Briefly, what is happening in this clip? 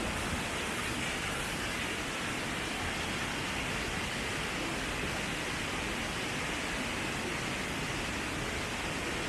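Waterfall rushing steadily, an even noise of falling water without breaks.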